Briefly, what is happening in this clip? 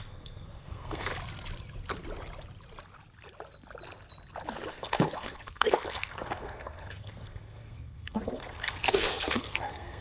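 Water splashing and sloshing as a hooked smallmouth bass thrashes at the surface while it is played in and taken by hand. The splashes come in irregular bursts.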